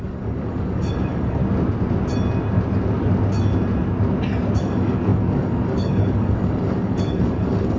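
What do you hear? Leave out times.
Horn of the Talbot railcar T44 heard from inside the cab.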